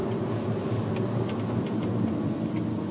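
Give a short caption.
Car engine and road noise heard from inside the cabin.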